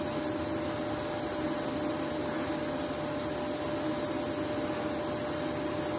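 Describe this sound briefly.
TIG welding arc burning steadily on steel plate at about 125 amps, the torch carried along by a motorized welding carriage. It is a constant hiss with a thin steady tone running through it.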